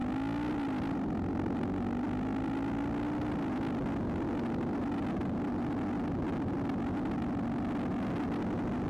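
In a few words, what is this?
motorcycle engine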